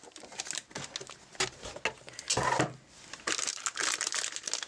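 Cardboard and plastic packaging handled and unpacked from a box, crinkling and rustling in irregular bursts with a few sharp clicks.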